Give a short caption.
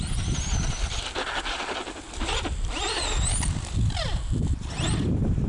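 Brushless electric motor and geared drivetrain of a radio-controlled Tamiya Grasshopper buggy whining as it is throttled on and off. The high whine rises and falls in pitch in several runs, over a low rumble.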